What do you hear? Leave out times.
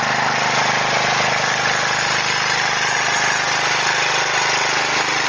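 Small engine-generator on a trailer-mounted wood gasifier, running steadily at an even speed on wood gas.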